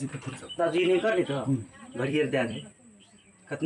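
Men talking in low voices, in several phrases, with a pause about three seconds in.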